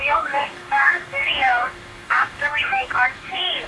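A high-pitched voice talking in short, quick phrases, heard through a video call, with the words unclear. A faint steady hum runs beneath it.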